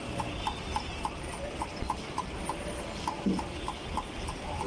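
Large knife chopping onion and green chillies on a chopping board: a quick, even run of knocks, about three to four a second, with one heavier thud about three and a half seconds in.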